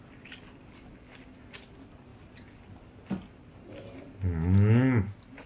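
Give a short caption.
Hand-eating sounds: soft smacks and small clicks of fingers squishing rice and curry on steel plates and of chewing.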